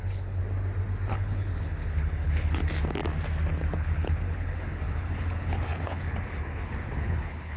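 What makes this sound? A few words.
car engine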